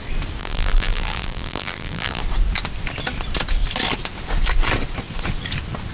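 Sticks of firewood knocking and scraping as they are pushed into a small wood fire, with irregular sharp clicks and crackles.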